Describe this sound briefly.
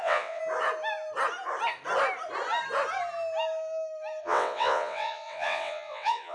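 A dog howling.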